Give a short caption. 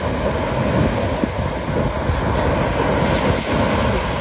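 Surf washing onto the beach in a steady hiss that swells and ebbs.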